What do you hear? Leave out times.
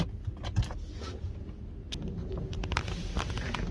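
Handling noise from fitting a mirror dashcam over the factory rear-view mirror: scattered small plastic clicks, taps and rattles.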